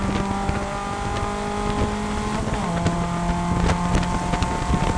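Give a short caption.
Heard from inside the cockpit: a Mazda MX-5 Cup race car's four-cylinder engine at full throttle, its pitch climbing through each gear and dropping back at several upshifts.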